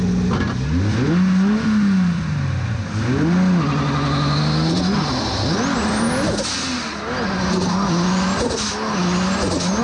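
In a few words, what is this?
drift car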